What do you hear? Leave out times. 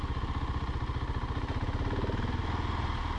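KTM 690 SMC R's single-cylinder engine running steadily as the supermoto rides along at an even speed.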